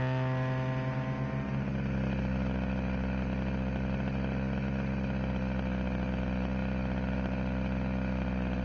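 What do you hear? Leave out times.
DLE 20 single-cylinder two-stroke gas engine turning an APC 16x8 propeller on an RC aerobatic plane, heard from a camera bolted under the fuselage.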